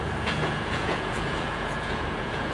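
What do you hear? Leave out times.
CrossCountry Voyager diesel multiple unit moving through the station throat, its underfloor diesel engines giving a steady low hum, with a few sharp clicks of the wheels running over the pointwork.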